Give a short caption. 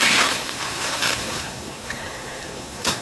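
Sticky adhesive Chalk Couture silk-screen transfer being peeled off a chalkboard, a crackling rustle as it pulls away from the board.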